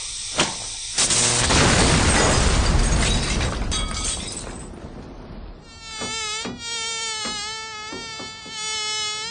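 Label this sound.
fly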